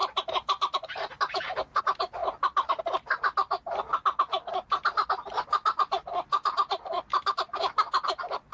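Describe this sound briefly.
Chukar partridge calling.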